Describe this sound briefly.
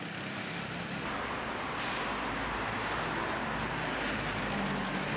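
City street traffic noise.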